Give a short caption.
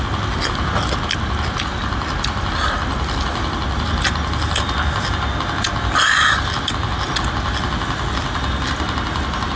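Steady low rumble.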